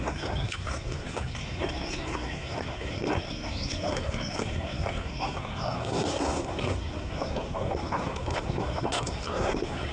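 Close-up eating sounds: moist chewing with sharp crunches, and about six seconds in a long slurp of rice noodles. Chickens cluck in the background.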